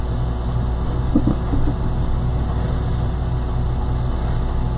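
Steady low mains hum, with a few faint soft knocks about one and a half seconds in.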